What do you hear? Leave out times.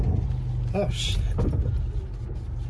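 Car cabin noise while driving on snow.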